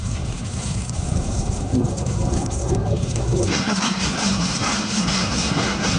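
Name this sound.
camera handling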